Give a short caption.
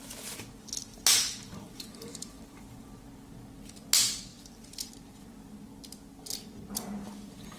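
Handling of a red Victorinox Swiss Army knife and a paper tissue: rustling and scraping.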